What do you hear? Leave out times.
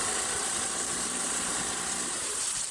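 Boat engine running steadily.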